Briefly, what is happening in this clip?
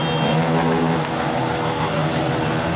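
Several small pit-bike engines running together on a start line, their pitch rising and falling as riders blip the throttles.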